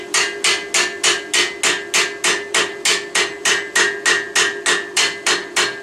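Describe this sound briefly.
Hand hammer striking the red-hot end of a forged railroad-spike bracket held in a steel bench vise.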